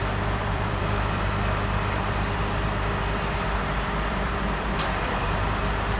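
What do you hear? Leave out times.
Heavy wrecker's diesel engine running steadily while its boom hoists an overturned concrete mixer truck.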